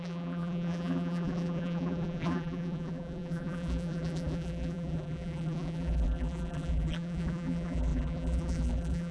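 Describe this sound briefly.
A steady low motor drone made of several even pitches, running at a constant speed.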